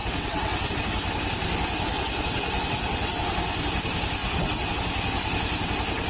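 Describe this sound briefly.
Sawmill's band saw and its drive running steadily, with a fast, even low throb.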